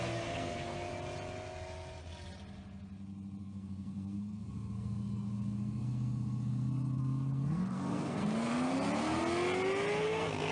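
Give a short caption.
V8 sports cars racing at full throttle, engine pitch climbing and dropping back at each upshift before climbing again. There are three hard pulls, the first two fading off after the shift.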